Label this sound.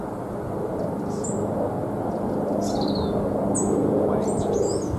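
bird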